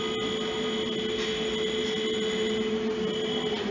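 A steady mechanical hum made of several held tones, which cuts off shortly before the end.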